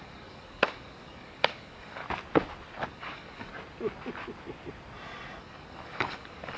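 Sharp slaps of hands against arms and bodies during close-range sparring: about ten single smacks at uneven intervals, with a short laugh about halfway through.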